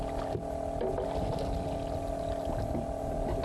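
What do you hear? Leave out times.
Boat engine running steadily at an even speed, with wind rumbling on the microphone.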